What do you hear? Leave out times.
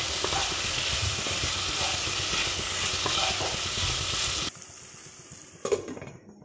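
Cauliflower and potato frying in masala in a kadai, sizzling steadily while stirred with a wooden spatula, with a few light knocks of the spatula.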